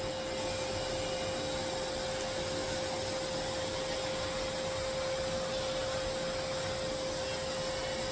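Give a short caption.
INSE P20 pet grooming vacuum running with its electric clipper attachment in use on a dog: a steady whine over an even airy hiss.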